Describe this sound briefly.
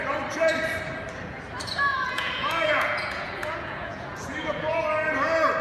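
A basketball game in a gymnasium: a ball bouncing on the hardwood court among short knocks and squeaks, under a steady run of raised crowd voices.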